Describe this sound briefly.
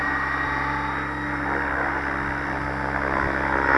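Align T-Rex 700 radio-controlled helicopter in flight, its main rotor and drive running with a steady drone.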